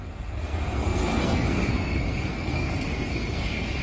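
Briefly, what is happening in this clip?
Shinkansen bullet train passing through a station at speed without stopping.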